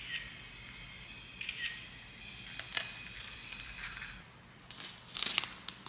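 Small handling noises of a phone and objects at a desk: a few sharp clicks and rustles, loudest near the end.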